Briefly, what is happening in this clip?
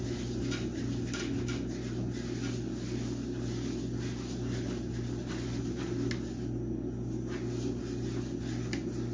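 Hands rolling balls of bread dough on a board: faint, irregular soft rubbing and light taps, over a steady low hum.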